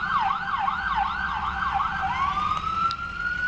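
Ambulance siren heard from inside a car. A slow wail switches early to a fast up-and-down yelp of about three sweeps a second, then swings back into a slow rising wail, and cuts off suddenly near the end.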